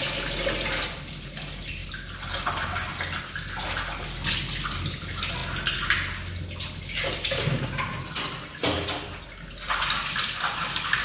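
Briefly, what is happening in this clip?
Kitchen tap water running and splashing into a stainless-steel sink as dishes are washed by hand; the splashing briefly drops away several times.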